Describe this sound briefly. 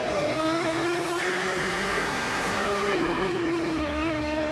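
BMW S1000RR inline-four engine under load, heard from on the bike over wind rush.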